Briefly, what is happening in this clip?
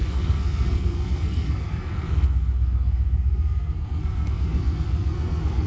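CRRC Ziyang CDD6A1 diesel-electric locomotive approaching and passing with its engine running.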